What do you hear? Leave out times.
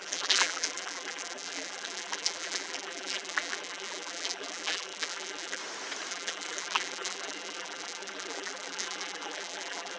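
Light rain: a steady outdoor hiss with scattered small ticks of drops.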